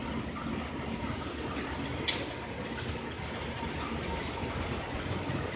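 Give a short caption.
Passenger train pulling into a station platform, its rumble growing steadily louder as it approaches and draws alongside.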